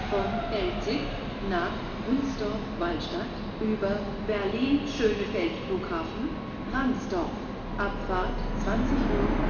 berlin main station, hall - walk, lowest to highest level
binaural recording of a movement from the lowest platforms to the top level of the station.
Berlin, Germany